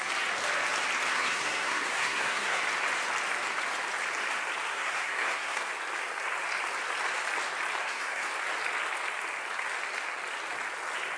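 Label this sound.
applause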